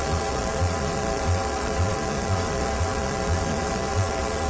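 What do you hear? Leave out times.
A faint steady hum.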